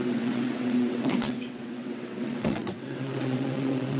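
Walk-in freezer door being opened: two sharp clunks about a second and a half apart over a steady mechanical hum. The hum changes tone after the second clunk.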